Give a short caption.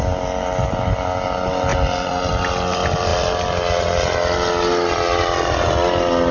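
Radio-controlled model airplane flying overhead, its propeller engine droning steadily and growing louder as it comes close.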